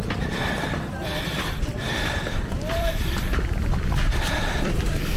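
Wind buffeting the microphone, a low uneven rumble, with faint voices in the background.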